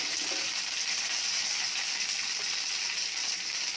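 Curry leaves frying in hot oil in a pan: a steady sizzle with small crackles, the tempering (tadka) stage of the curry.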